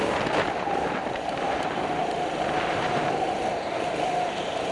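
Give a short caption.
Go-kart engine heard from on board at racing pace, its revs rising and falling over and over as it accelerates down the straights and drops for the bends.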